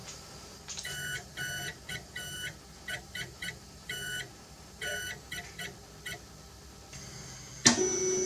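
Stepper motors of a Monoprice Select Mini 3D printer whining in short pitched spurts as the print head and bed move. About seven and a half seconds in, a louder steady pitched hum starts abruptly with a click and stops suddenly near the end.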